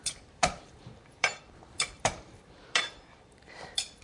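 Kitchen knife knocking on a wooden cutting board as peeled garlic cloves are crushed under it: about six short, sharp knocks at uneven intervals.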